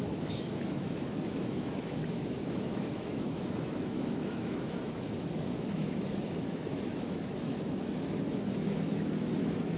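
Fast-flowing river water rushing steadily. Near the end the low hum of an engine comes in and grows louder.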